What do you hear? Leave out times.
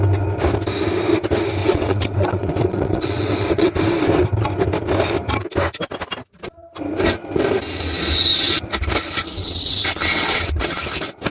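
Bench drill press running as a twist bit cuts through square steel tubing: a steady motor hum with scraping, and a high squeal from the bit at times.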